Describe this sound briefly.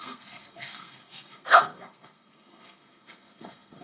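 A black Labrador and a Boston terrier play-fighting, with scattered short snuffles and scuffling.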